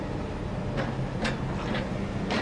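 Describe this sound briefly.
Sennebogen 735 E timber handler's diesel engine and hydraulics running steadily.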